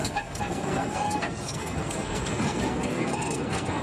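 Crawler bulldozer's diesel engine running steadily, with a rapid clanking clatter from its tracks.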